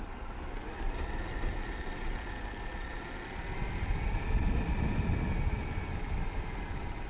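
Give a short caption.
Electric brushless motor and drivetrain of a Traxxas X-Maxx RC monster truck whining from on board, the pitch rising and falling several times as the throttle is worked.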